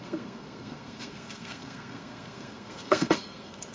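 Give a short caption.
A steel brake rotor with its aluminium adapter being set down on a wooden workbench.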